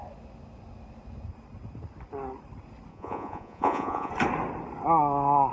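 A concrete paving slab being pried up and lifted off soil, a scraping rub with two sharp knocks about three and a half and four seconds in. A man's short held vocal sound follows near the end.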